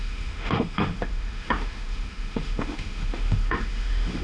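Irregular knocks and taps of hands, dough and a wooden rolling pin on a wooden table as bread dough is kneaded and handled. The loudest knocks come about half a second in, with more scattered through.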